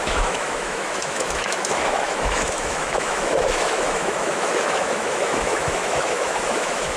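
Shallow, stony river running past at the bank: a steady rushing of water over stones, with a few faint clicks.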